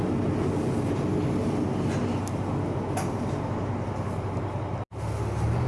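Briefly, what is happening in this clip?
A Kanto Railway Joso Line diesel railcar heard from inside the car: engine and wheel noise as it runs and pulls into a station.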